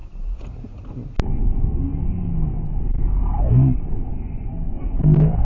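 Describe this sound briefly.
Car interior noise on a snowy road: a low engine and road drone with a few sharp clicks and knocks.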